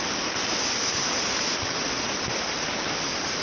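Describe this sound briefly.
Steady rushing water, like a forest stream or waterfall, with a constant high hiss on top and a few faint ticks.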